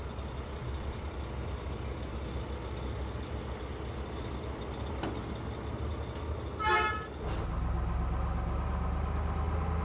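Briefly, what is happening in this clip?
Truck engine sounds running throughout.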